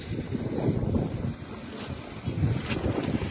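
Wind buffeting a phone's microphone, an uneven low rumble that swells and falls.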